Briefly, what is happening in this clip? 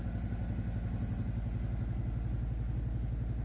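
Harley-Davidson Milwaukee-Eight 114 V-twin with a Stage II torque cam idling steadily through Khrome Werks 4.5-inch mufflers, warming up after a cold start.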